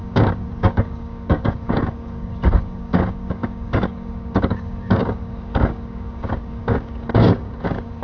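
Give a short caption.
Homemade sewer camera rig being pushed along a sewer pipe.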